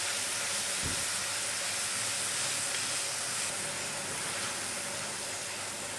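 Chopped garlic frying in hot oil in a kadai, sizzling steadily while it is stirred with a metal spatula. A single short knock about half a second in.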